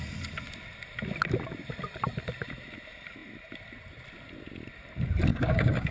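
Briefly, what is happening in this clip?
Scuba diver breathing through a regulator underwater.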